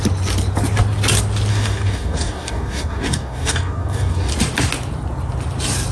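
Hands brushing and rubbing chips and sawdust off the freshly cut top of a log chopping block: scattered small clicks and rustles, with one sharp tap about four and a half seconds in and a short brushing swish near the end. A faint steady low hum runs underneath.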